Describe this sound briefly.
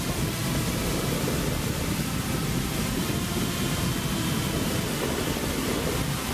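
Wind buffeting the camera's microphone as a snowboard rides down a groomed run, mixed with the board scraping over the snow: a loud, steady rushing.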